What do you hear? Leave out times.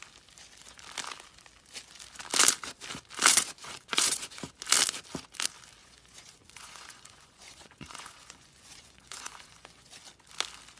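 Bead-filled slime squeezed, pressed and stretched by hand, giving irregular crackling, popping and crunching as the beads and slime are worked.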